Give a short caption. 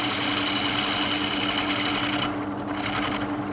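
Wood lathe running with a steady hum while a bowl gouge faces off a large pippy oak platter blank, the cut chattering rhythmically as the tool jumps off the knots.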